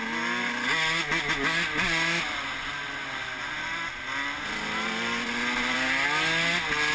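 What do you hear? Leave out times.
Yamaha YZ125 two-stroke single-cylinder dirt bike engine revving up through the gears, its pitch climbing and dropping back at each gear change.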